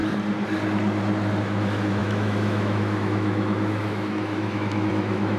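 De Tomaso P72 supercar engine idling steadily, an even deep hum with no revving.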